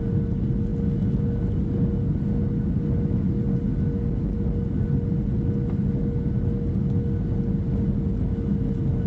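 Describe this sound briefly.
Inside the cabin of a Boeing 737-700 on final approach, beside the wing: the steady noise of its CFM56-7B turbofan engine and the rushing air.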